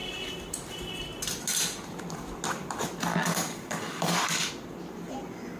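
Takeaway food containers being handled and opened: short clatters and rustles of plastic, in three bursts a second or so apart.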